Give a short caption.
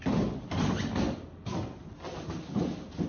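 Cardboard boxes being lifted, shifted and set down on a hard floor: a string of irregular thumps, knocks and cardboard scuffs.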